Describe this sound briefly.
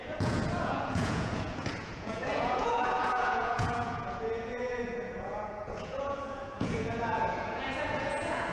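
A basketball bouncing and thudding on an indoor court, with repeated sharp impacts, under indistinct shouts and calls from players echoing in a large gym hall.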